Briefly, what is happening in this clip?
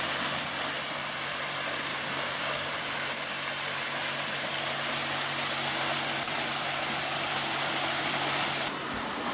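Artificial sheet waterfall pouring from a wall into a swimming pool: a steady splashing hiss of falling water, with a faint low hum underneath.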